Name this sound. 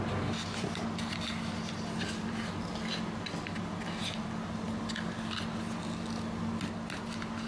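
plastic toy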